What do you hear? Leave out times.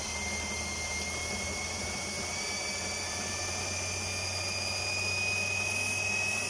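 A few clinks and knocks.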